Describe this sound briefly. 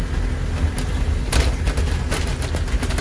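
An 8.7 m tag-axle motorhome driving along a narrow lane, heard from inside the cab: a steady low rumble of engine and road noise, with scattered light clicks.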